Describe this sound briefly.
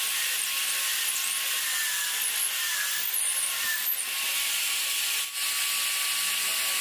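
A few light clicks and knocks.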